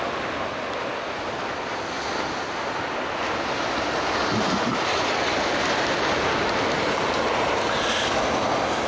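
Surf breaking on an ocean beach: a steady rushing noise of waves that swells a little about halfway through, with a couple of brief low thumps around four and a half seconds in.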